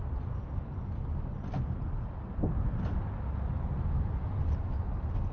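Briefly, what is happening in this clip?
Steady low rumble of wind on the microphone and road noise while cycling, with a few light clicks and rattles scattered through.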